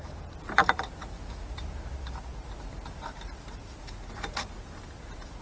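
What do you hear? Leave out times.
Brake shoes and a return spring being handled and fitted on a Morris Minor 1000's rear drum brake backplate: a scatter of light metallic clicks and knocks.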